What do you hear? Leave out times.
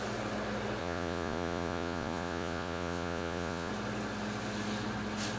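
Steady storm noise of rain and wind with a low steady hum underneath.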